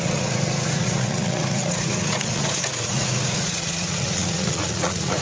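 ATV engines running steadily as the quads ride over a rough dirt trail.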